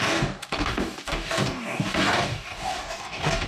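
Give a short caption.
Irregular knocks, clunks and scrapes of a bathroom exhaust fan housing being tilted up through a ceiling opening, scraping the drywall edges and settling into place.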